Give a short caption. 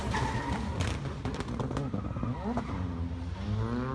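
Rally car accelerating hard away from a standing start, its engine climbing in pitch through several gears.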